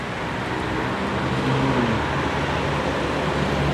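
Steady street traffic noise, with the low hum of a passing vehicle's engine.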